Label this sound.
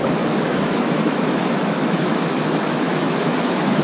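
river water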